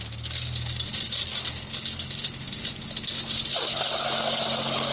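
A trike's wheels rolling fast down an asphalt road: a steady low hum with hissing road and wind noise. The noise turns rougher about four seconds in.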